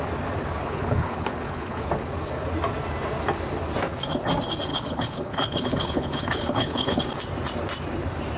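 A knife knocks on a wooden chopping board as tofu is sliced. About three and a half seconds in comes a quick run of scraping clicks with a thin squeak, from a metal spoon scraping a stone mortar. A steady low rumble runs underneath.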